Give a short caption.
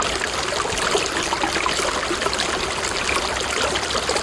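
Small river with a fast stream, water rushing and splashing in a steady, continuous stream.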